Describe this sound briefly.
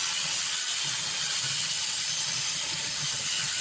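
Table saw running steadily, its circular blade cutting lengthwise along a thick wooden board: a steady motor hum under the hiss of the cut.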